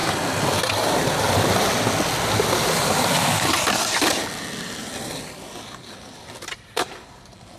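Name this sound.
skateboard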